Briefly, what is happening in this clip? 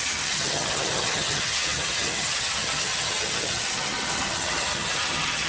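Steam locomotive 60103 Flying Scotsman, an LNER A3 Pacific, venting steam.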